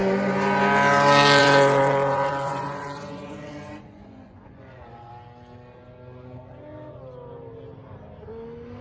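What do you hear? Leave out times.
Historic 1970s–80s touring cars racing past one after another, their engines revving loudly.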